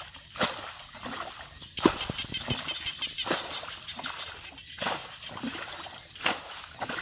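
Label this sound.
wading footsteps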